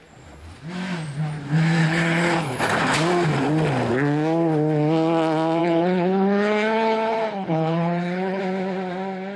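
Rally car engine at high revs passing on a gravel stage: it comes in about half a second in, the revs wobble up and down for a couple of seconds, then hold steady and high before dipping sharply once late on and fading away as the car passes.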